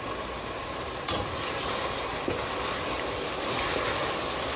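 Chopped onion and crushed tomatoes frying in vegetable oil in a steel pot with a steady sizzle, stirred with a wooden spoon. A few sharp knocks of the spoon against the pot, the loudest about a second in.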